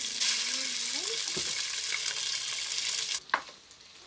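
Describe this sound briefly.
Hot oil with tempering sizzling in a pan as cooked rice is added. The hiss is steady.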